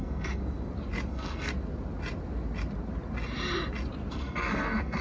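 A bite of pickle being crunched and chewed: scattered crisp crunches and small clicks, a little louder and denser in the second half, over a steady low hum.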